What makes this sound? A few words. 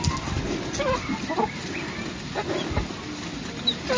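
chicken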